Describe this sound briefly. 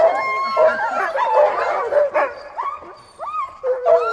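A pack of sled dogs howling and barking all at once, many bending pitches overlapping.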